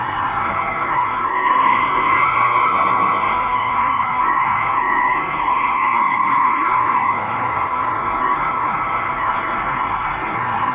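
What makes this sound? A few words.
drone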